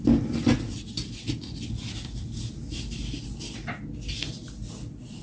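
Hands handling and arranging a crocheted yarn toy on a tabletop: two light knocks near the start, then faint rubbing of yarn with a few small ticks.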